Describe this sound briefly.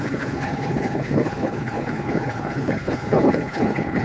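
Sri Lanka Railways M10A diesel locomotive hauling passenger coaches across a level crossing. The diesel engine runs steadily under a thin high tone.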